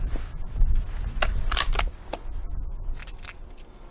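Diana RWS Model 36 breakbarrel spring air rifle being cocked for the next shot. As the barrel is broken open there is a cluster of about four sharp metallic clicks, then a few fainter clicks a second or so later.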